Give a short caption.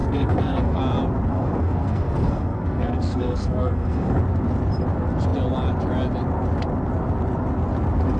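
Police cruiser's engine and tyre-and-wind noise heard from inside the cabin during a pursuit at about 100 mph, easing toward 80 mph: a loud, steady low rumble with a hum, with scattered short clicks.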